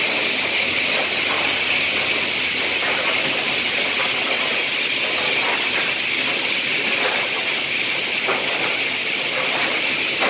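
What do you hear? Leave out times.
LimTek Retro C component saw running: a loud, steady whirring hiss from its spinning circular blades and drive, with occasional light clacks from the chain live deck.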